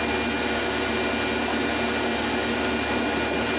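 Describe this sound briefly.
Steady electrical hum and hiss in a small room, with a few faint clicks and knocks scattered through it as a broom is pushed and tapped across a bare floor.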